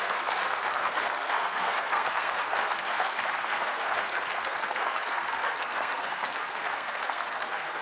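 A large audience applauding: dense, steady clapping that eases off a little toward the end.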